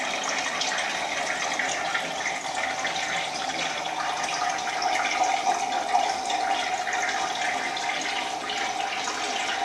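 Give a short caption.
Water from a PVC T-pipe pouring and splashing into a glass tank, fed by an aquaponics system's pump.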